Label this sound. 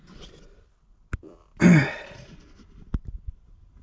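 sigh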